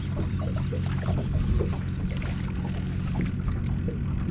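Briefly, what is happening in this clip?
Steady low motor hum aboard a small fishing boat.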